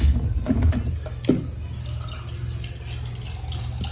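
Water poured from a plastic pitcher into a glass jar cup over ice, a faint trickling and dripping, with a few clicks and knocks of the glass and its lid in the first second and a half.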